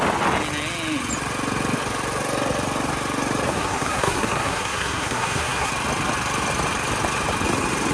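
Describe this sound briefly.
Steady rushing wind noise on the microphone from riding along a road.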